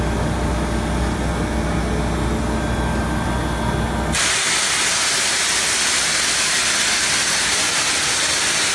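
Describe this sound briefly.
Large blow molding machine running: a steady low machine hum.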